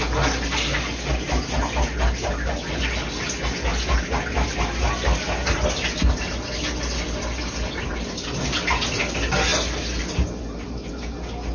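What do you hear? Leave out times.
Kitchen tap running into a stainless-steel sink while a fish is cleaned under it, with small knocks and scrapes of hands and knife.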